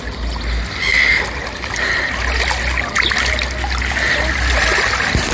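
Shallow seawater lapping and trickling over sand at the water's edge, under a steady low rumble, with a few sharp clicks near the end.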